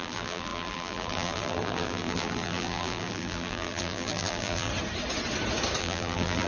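Potato chip production line machinery running: a steady mix of motor hum and machine noise, with scattered light clicks in the second half.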